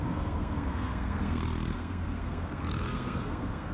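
Road traffic on a busy city road: a steady rumble of passing cars, with a brief hiss about three seconds in.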